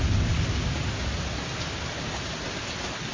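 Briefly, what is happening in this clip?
Steady rain falling.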